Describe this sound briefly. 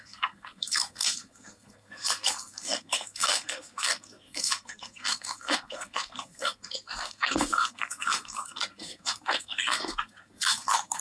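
Close-miked eating sounds of a person chewing mouthfuls of rice and pork curry taken by hand.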